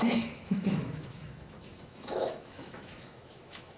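White-faced capuchin monkey giving a few short, squeaky calls: two near the start and one about two seconds in.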